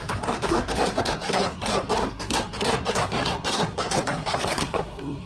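African grey parrots' beaks and claws scratching and tapping on a laminate floor: a rapid, irregular run of small clicks and scrapes.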